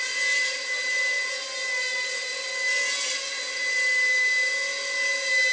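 Small quadcopter drone's electric motors and propellers buzzing in flight: a steady pitched hum that wavers slightly in pitch as the drone moves, with a steady high whine above it.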